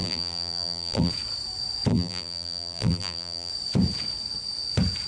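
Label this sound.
hand tool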